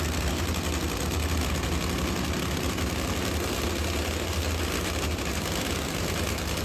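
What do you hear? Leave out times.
Nitro Funny Car's supercharged nitromethane V8 idling, a steady, rapid crackling rumble.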